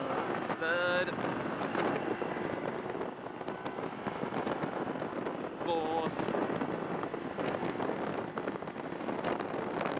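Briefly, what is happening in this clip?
A Honda Super Cub 110's small single-cylinder four-stroke engine held at full throttle, pulling the bike up toward its top speed of about 85 km/h, under heavy wind rushing over the microphone. Above 80 km/h the wind resistance is a bit much for it, and it struggles to go any faster.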